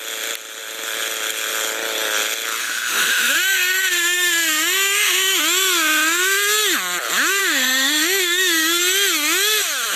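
Large Stihl chainsaw idling in the felling cut, with a single sharp knock from a hammer blow under a second in; about three seconds in it is throttled up to full speed and saws through the trunk, its pitch wavering as the chain loads and unloads, with a brief dip past the middle.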